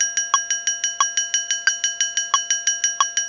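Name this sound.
percussion loop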